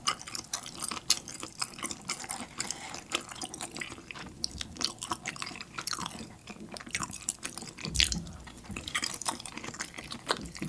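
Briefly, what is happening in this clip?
Close-miked eating sounds from instant cup noodles.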